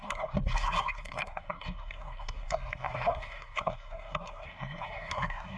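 Water sloshing and gurgling right against a half-submerged camera as a crowd of feeding fish churns the surface, with many short sharp pops and splashes scattered throughout over a low muffled rumble.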